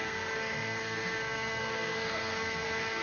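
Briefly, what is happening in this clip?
Radio-controlled scale Bell helicopter model flying low and hovering: the steady whine of its engine and spinning rotors.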